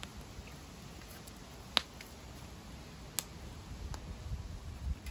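Wood fire in a steel fire bowl crackling, with a handful of sharp pops from the burning logs, the loudest about one and a half seconds in and another near the end, over a low steady rumble.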